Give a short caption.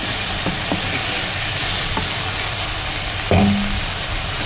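Sliced green capsicum sizzling as it stir-fries in a nonstick pan, a steady frying hiss, with a wooden spatula scraping and tapping against the pan now and then. One louder knock comes late on.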